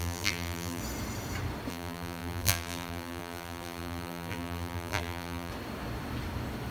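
A few short sharp clicks and knocks, four spread out with the second the loudest, over a steady low hum, as the 4L60 transmission is worked up into place under the truck.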